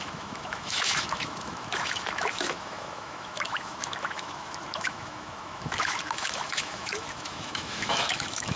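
Hooked fish splashing at the surface as it is drawn in, then a landing net scooped through the water: a string of irregular splashes and sloshes, the loudest about half a second in.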